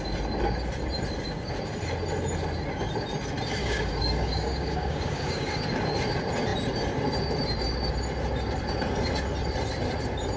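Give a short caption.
Heavy tracked excavator working, a steady engine drone under continuous metallic squealing and clanking.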